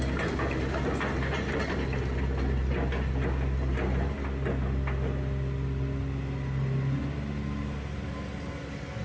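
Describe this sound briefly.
Volvo EC220DL crawler excavator working: its diesel engine and hydraulics run steadily while the boom moves and the upper structure swings.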